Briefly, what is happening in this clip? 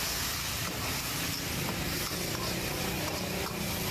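Metal spatula scraping and knocking against a wok during stir-frying, with irregular sharp clicks, over a loud steady low rumble.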